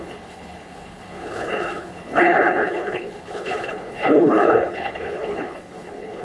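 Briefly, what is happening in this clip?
Indistinct, muffled voices in a few short bursts, too unclear to make out, over a faint steady electrical hum.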